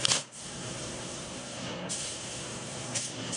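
Gravity-feed air spray guns hissing in short spurts as they spray coating onto steel, over a steady low machine hum.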